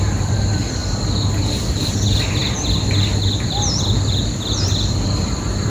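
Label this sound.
insect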